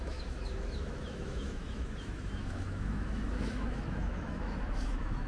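A small bird calling in a quick series of short, falling high chirps, about three a second, that stop about two and a half seconds in, over a steady low rumble of street traffic.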